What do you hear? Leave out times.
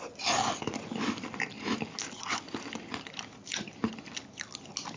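A bite into a giant crisp meringue cookie.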